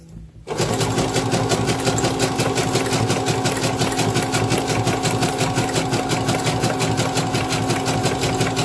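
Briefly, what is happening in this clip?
Brother computerized sewing machine running a zigzag stitch, a fast steady patter of needle strokes over the motor hum. It sews in short runs that stop and start, with quiet pauses between.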